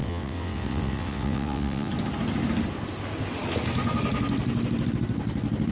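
An engine running with an even throb of about ten beats a second, growing louder from about four seconds in.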